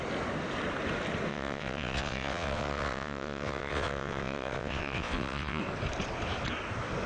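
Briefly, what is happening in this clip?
Whitewater rapids rushing and splashing around a kayak, with water and wind buffeting the microphone. A scattering of sharp knocks and splashes breaks through the steady rush.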